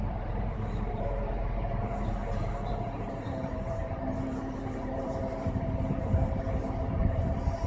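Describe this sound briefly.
Crane engine running steadily under load while it holds a suspended precast concrete column.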